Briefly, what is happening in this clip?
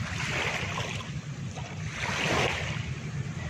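Small waves of a calm sea lapping and washing up a sandy shore. Each wash brings a fizzing hiss, a few of them louder, over a steady low rumble.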